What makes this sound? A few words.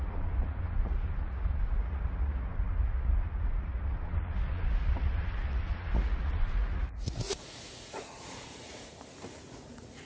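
rumble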